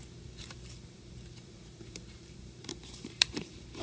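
Light clicks and rustling of a wallet being handled and slid into a handbag, with one sharper click a little past the middle. A faint steady hum sits underneath.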